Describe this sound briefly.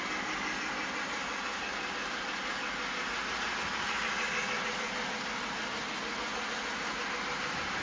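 Lionel Union Pacific Flyer LionChief O-gauge toy steam train running around an oval of track.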